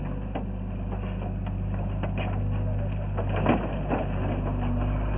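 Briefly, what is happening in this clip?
Hyundai 60 mini excavator's diesel engine running steadily while its bucket tears into a house's wooden framing and debris. Irregular cracks and crunches of breaking wood and debris come over the engine.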